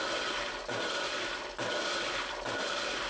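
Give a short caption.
Breville Fresh & Furious blender running its auto pulse ice-crush program, ice cubes clattering and being crushed against the jug in rapid repeated pulses.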